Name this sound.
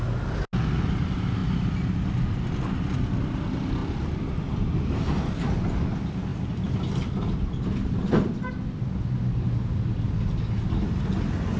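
motorcycle traffic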